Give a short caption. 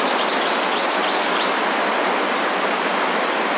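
Outdoor ambience.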